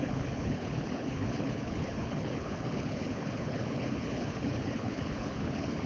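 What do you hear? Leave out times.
A muddy mountain river in flood, rushing steadily over stones, with wind buffeting the microphone in a few short gusts.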